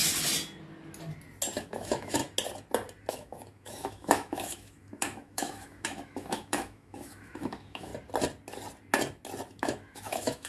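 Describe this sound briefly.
Metal spoon stirring in a stainless steel bowl over a pot of hot water, melting white chocolate and cream into ganache.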